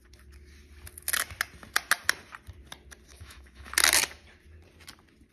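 Fingers handling Sennheiser Momentum 4 headphones in their case: a quick run of sharp taps and clicks on the earcup from about half a second in, then a short rustling scrape about three and a half seconds in.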